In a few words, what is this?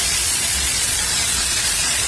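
sizzling batter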